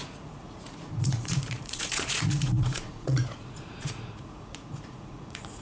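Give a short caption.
Foil booster pack wrapper crinkling as it is handled.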